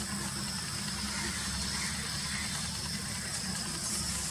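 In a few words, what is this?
jet engine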